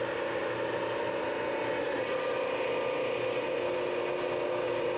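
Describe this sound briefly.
Backhoe hydraulic pump on a homemade hydraulic press running steadily under power, a continuous mechanical drone with several steady whining tones.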